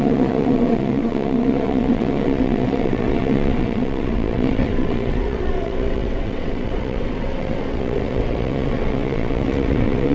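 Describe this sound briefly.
Running noise inside a Seibu 6000 series car (aluminium-bodied 50 subseries, original Hitachi GTO-VVVF drive) under way.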